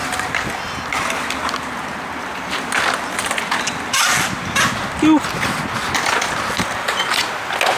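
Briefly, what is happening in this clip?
BMX bike rolling on concrete skatepark ramps, with sharp clacks and knocks of tricks and landings scattered throughout.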